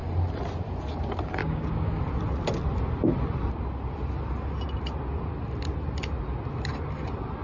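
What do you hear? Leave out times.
Steady low rumble of city traffic.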